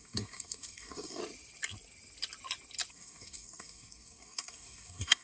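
A person biting and chewing food, a skewered sausage among it: scattered small clicks and smacks, with a short low murmur about half a second in.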